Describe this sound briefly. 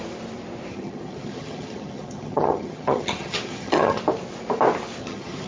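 Plastic bags rustling and crinkling while ravioli are handled and set one by one onto sauce in glass baking dishes, with scattered light knocks and taps.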